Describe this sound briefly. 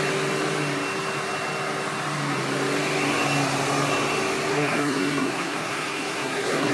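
Hoover Windtunnel Anniversary Edition bagless upright vacuum (U5786-900) with a 12 amp motor, running with a loud, whiny, high-pitched motor sound.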